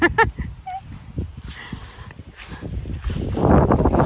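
Footsteps and rustling through short grass, growing louder near the end, after a few short vocal sounds near the start.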